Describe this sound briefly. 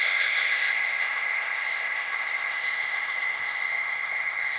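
Sound decoder in an HO-scale Athearn GP35 model locomotive playing its diesel engine sound as the model runs, thin and tinny through the tiny onboard speaker with no bass.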